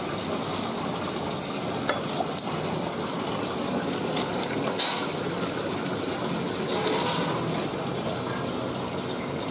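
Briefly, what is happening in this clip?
Steady rushing background noise, like running water, with a few faint knocks late on.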